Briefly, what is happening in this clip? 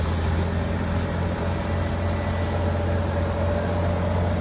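Cummins 210 hp marine diesel in a Shamrock 26 boat running at speed.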